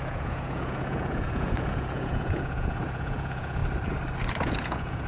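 Boat engine idling steadily under a low hum of wind and water, with a single sharp tick about two seconds in and a short run of clicks and knocks near the end.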